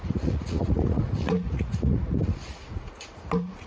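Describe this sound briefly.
Axe bucking a log.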